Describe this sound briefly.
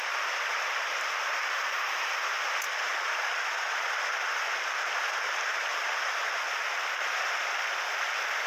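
Shallow mountain stream rushing over a stony riffle: a steady, even hiss of running water.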